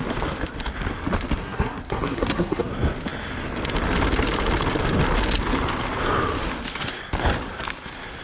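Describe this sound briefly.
Downhill mountain bike ridden fast down a rough dirt track: a continuous rushing noise with a heavy low rumble, broken by frequent sharp knocks and rattles as the bike hits rocks and roots.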